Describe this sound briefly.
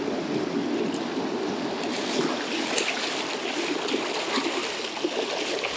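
Shallow surf washing and splashing over the sand, with wind on the microphone.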